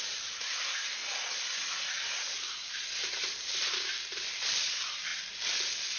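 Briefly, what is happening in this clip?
Wooden kinetic sculpture running its loop: steel balls click against the stepped wooden blocks of a ball lifter.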